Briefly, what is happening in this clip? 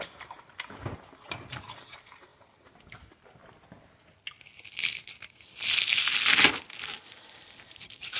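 Intermittent close handling noises, scattered crackles, clicks and rustles.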